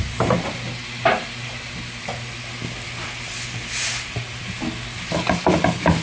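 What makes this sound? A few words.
stirring food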